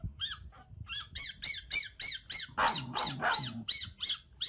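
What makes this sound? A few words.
fox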